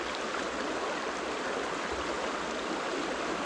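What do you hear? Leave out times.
Shallow stream running fast over a stony bed, a steady rushing and babbling of water.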